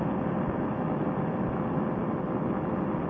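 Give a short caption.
Fresh Breeze Monster paramotor engine and propeller running steadily at cruise power in flight, mixed with wind rush.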